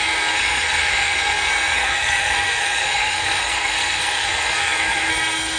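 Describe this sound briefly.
Small handheld craft hot air gun running steadily, a high fan whine with several steady tones, used to dry watered-down acrylic paint.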